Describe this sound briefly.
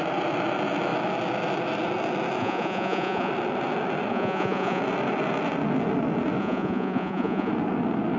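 Steady roar of a distant military jet's engine passing overhead.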